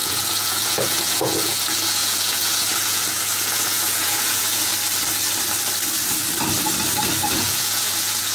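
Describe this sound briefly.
Tuna steaks and sliced radishes sizzling steadily in oil and butter in a frying pan, with a few brief knocks from utensils.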